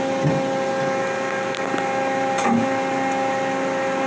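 Steady hum of a 1997 Mazak Quick Turn 20 CNC lathe standing powered up, with a few short knocks: one about half a second in, a light one a little before two seconds, and a louder one near three seconds.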